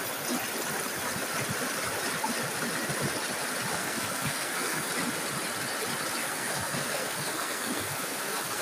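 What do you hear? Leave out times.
Rocky stream rushing and splashing over boulders in small rapids, a steady, unbroken sound of water.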